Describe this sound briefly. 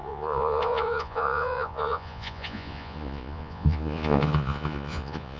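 Domestic hens vocalizing.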